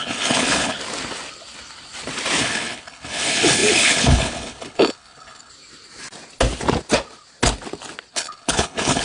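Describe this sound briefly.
Fallen banana trunks and dry banana leaves being chopped with a large knife and torn apart by hand. Rustling swells come first.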